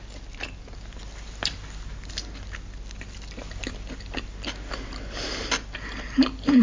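Close-miked chewing of a soft quesadilla: faint wet mouth clicks and smacks, with a couple of short louder mouth sounds near the end.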